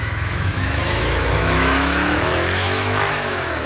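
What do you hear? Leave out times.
A burnout car's engine held at high revs, the pitch rising and falling in repeated waves as the throttle is worked, with the rear tyres spinning and squealing against the pad.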